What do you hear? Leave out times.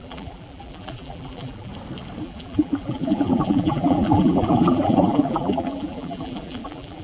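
A scuba diver's exhaled air bubbling out of the regulator, heard underwater.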